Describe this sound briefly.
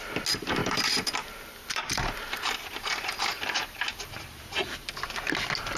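Irregular metal clicks, clinks and knocks from a wrench and hinge hardware as a replacement car door hinge is set in place on its bolts.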